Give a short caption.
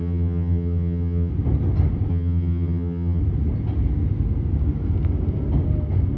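Meitetsu 6000 series electric train running slowly into a station, heard from inside the front car.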